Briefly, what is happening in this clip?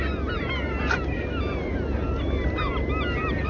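A feeding flock of seagulls calling, many short squawks overlapping without a break, over a steady low rumble of water and wind.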